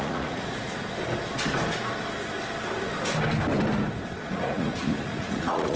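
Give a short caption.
Bowling alley din: pinsetter machinery working and balls and pins clattering.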